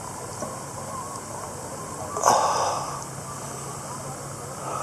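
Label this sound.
breathing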